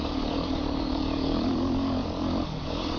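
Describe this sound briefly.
Yamaha YZ450FX's single-cylinder four-stroke engine running on an off-road trail ride.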